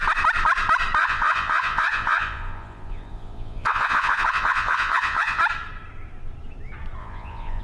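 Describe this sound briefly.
Wild turkey gobbling: three rapid rattling gobble sequences.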